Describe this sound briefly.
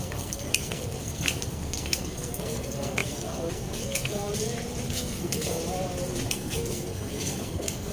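Busy market street ambience: faint background chatter from passers-by over a steady hiss, with scattered sharp ticks and clicks.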